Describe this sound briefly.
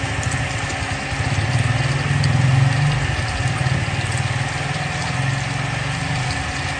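Motorised drain-cleaning machine running steadily, its cable turning inside a drain pipe, with waste water pouring out of the pipe into the pit as the blockage clears.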